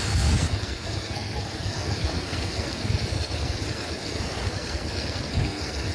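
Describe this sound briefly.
Heavy rain pouring onto a wet street as a steady hiss.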